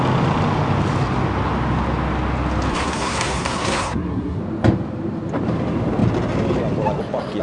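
Outdoor traffic ambience with a vehicle engine running steadily, which cuts off about three and a half seconds in to quieter indoor room tone. A single sharp click follows about a second later, and faint voices begin near the end.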